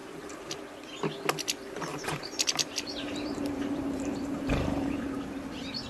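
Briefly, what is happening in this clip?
Sharp clicks and ticks of a European goldfinch pecking and cracking black sunflower seeds in a metal feeder dish, over a low background rumble.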